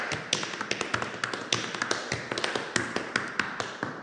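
Tap shoes striking a hard studio floor in a fast, uneven run of crisp taps, several a second.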